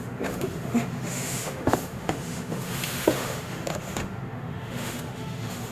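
Cardboard shipping box being handled, its flaps opened: a handful of short scrapes and knocks over a steady low hum.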